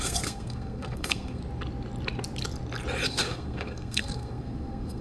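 Close-mic slurping and chewing of spicy instant ramen noodles in a thick sauce: irregular wet slurps and mouth sounds, several short ones spread through.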